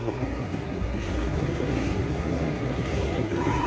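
City street traffic noise from passing cars, with a short car horn toot near the end.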